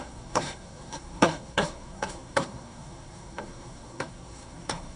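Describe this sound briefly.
Metal spatula striking and scraping the steel top of a Blackstone griddle as eggs are chopped and scrambled.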